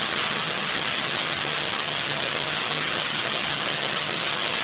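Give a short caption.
Steady rushing of fast-flowing white water from a stream cascade.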